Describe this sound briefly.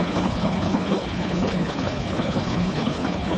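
Manx Electric Railway tram running along the track, a steady rumble heard from on board.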